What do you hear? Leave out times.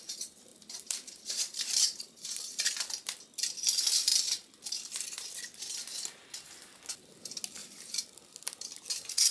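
Wood fire crackling in a concrete-block hearth, with sharp clicks as metal tongs shift the burning wood.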